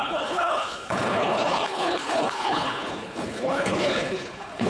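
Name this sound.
wrestling ring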